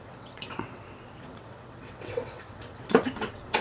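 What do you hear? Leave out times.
Chopsticks and a spoon clicking and scraping against ceramic bowls while two people eat.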